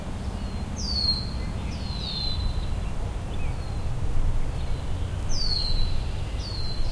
spring bird songs and natural park noise recorded just outside of Philadelphia, PA, USA, in May 2020.